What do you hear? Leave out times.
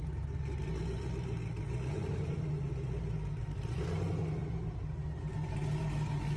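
Twin-turbocharged engine of a Jeep Cherokee XJ running at a steady idle with a low rumble.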